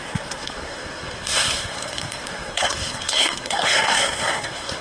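Cooking sounds at a wood campfire: a few sharp clicks and knocks, with short scraping and rustling bursts of handling around the steel pot, about one and a half seconds in and again near the four-second mark.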